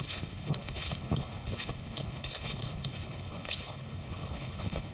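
Irregular clicks, taps and light scrapes over a low hum, with a few sharper knocks in the first three seconds: handling noise of a tablet being held and its screen scrolled.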